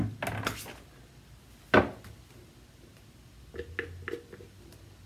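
Scattered knocks and light clatter of a cobbler handling heels and tools at his workbench, with one sharp knock about one and a half seconds in and a few faint clicks near the end.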